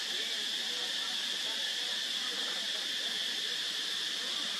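Steady, high-pitched insect drone, such as cicadas, that holds at an even level without a break.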